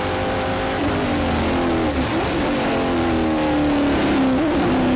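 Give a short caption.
Rover Vitesse sports sedan race car's engine at racing pace, heard from inside the cockpit, its pitch climbing and dropping again and again as the car accelerates and slows through the corners of a lap.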